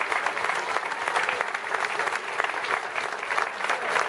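Large audience applauding: dense, steady clapping of many hands.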